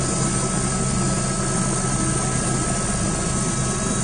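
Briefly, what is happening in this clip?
Westland Wasp helicopter's Rolls-Royce Nimbus turboshaft and rotor running, heard from inside the cabin: a steady low drone with a constant high turbine whine.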